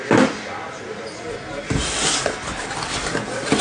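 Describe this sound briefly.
A small cardboard box being handled and opened.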